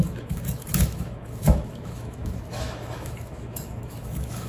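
Knife and fork clicking and scraping against a ceramic plate while pulling the flesh off a whole deep-fried scorpionfish, a few sharp taps in the first two seconds and softer ones later.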